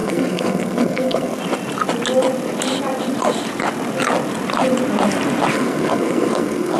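Close-miked biting and chewing of a raw carrot slice: a run of crisp crunches, loudest about three seconds in.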